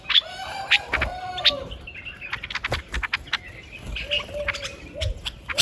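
White-eared bulbuls chirping in short, sharp, irregular notes while feeding, the loudest few in the first two seconds. A lower drawn-out call, from a chicken in the background, sounds about half a second in and again near the end.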